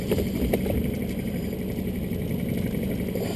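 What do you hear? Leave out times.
Boat motor running steadily at low speed.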